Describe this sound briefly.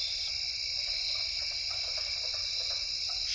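A steady high-pitched drone or trill.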